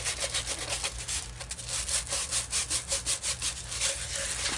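Diamond painting canvas being rolled up face-down around a white tube, giving a rapid run of rubbing, scraping strokes, several a second.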